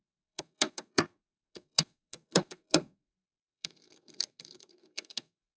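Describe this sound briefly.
Small magnetic balls clicking and snapping together one after another: many sharp, irregular clicks, some in quick runs, with softer rustling between them.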